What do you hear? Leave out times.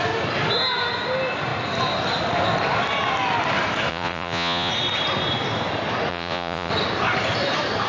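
Basketball game sound in a large, echoing hall: the chatter of many voices, basketballs bouncing on a hardwood court, and sneakers squeaking on the floor several times, each squeak short and high.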